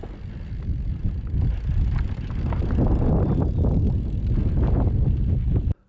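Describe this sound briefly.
Wind buffeting the microphone as a mountain bike descends fast, its tyres and frame rattling and clattering over a rough, stony grass trail.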